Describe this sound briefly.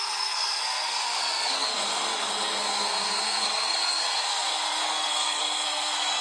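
A few short, sharp knocks.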